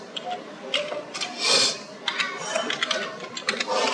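Keys of a computer keyboard being typed, a few light irregular clicks. About halfway through comes a short, louder rush of breath-like noise.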